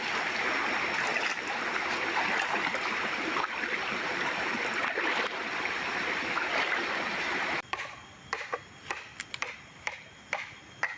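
Flooded river water rushing close by, a loud, steady noise. About seven and a half seconds in it stops abruptly and gives way to a quieter background with a run of sharp, irregular clicks and knocks.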